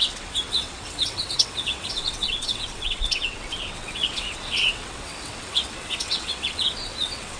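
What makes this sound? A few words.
songbird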